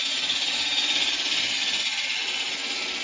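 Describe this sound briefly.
Thin stone veneer saw running, its large circular blade cutting a stone block fed on a conveyor belt.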